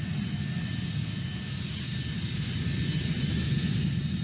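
Jet engines of a Lockheed YF-12A Blackbird running as it taxis, a steady low rumble with hiss and a faint high whine.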